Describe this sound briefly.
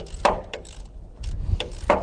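Ratchet wrench clicking in short, irregular strokes as an alternator mounting bolt is worked loose.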